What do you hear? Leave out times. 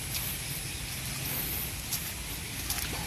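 Rural outdoor ambience: a steady high-pitched hiss over a low rumble.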